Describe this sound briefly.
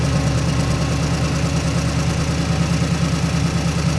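An engine idling steadily with a fast, even knock, unchanging throughout.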